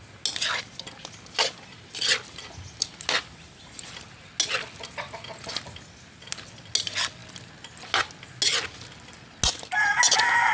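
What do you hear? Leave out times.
A metal ladle stirring chunks of duck in a large aluminium wok, scraping and clinking against the pan in many short knocks.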